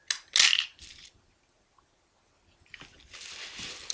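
Walther PPS 9mm pistol being worked by hand with dummy rounds during an administrative reload: two sharp metallic clicks about a third of a second apart near the start. Near the end a faint papery rustle and one more light click.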